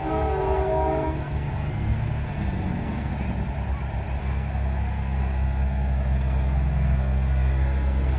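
Heavy diesel truck engines running past in a convoy, with a steady low drone. A multi-note truck air horn chord is blown for about a second near the start.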